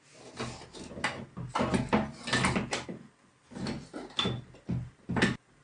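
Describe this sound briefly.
Handling noise: irregular knocks, taps and scrapes as a spirit level and a cordless drill are set against a wooden batten on the wall.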